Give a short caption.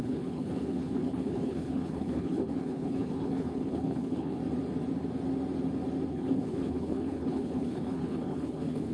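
Sany STC800S mobile crane's diesel engine heard from inside the cab while driving: a steady drone.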